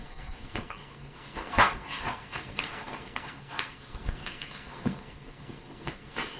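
A book being handled: a string of rustles and light knocks as it is swung down, closed and put aside, the strongest knock about two seconds in.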